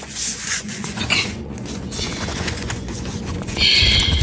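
Handling noise of a paper gift bag and a satin drawstring pouch: faint scattered rustles and light clicks, then a louder rustle with a soft thump near the end as the pouch is set down on the counter.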